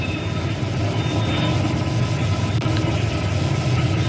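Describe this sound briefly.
New Shepard's BE-3PM rocket engine running during powered ascent: a steady, noisy rumble.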